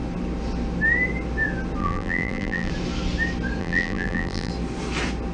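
A person whistling a short tune of about ten quick notes, over a steady low hum.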